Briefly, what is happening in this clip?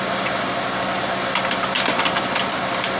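Typing on a computer keyboard.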